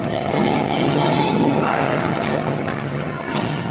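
Futsal game noise in a gymnasium: raised shouts from players and spectators, loudest about two seconds in, with a few thuds of the ball being kicked and bouncing on the wooden floor.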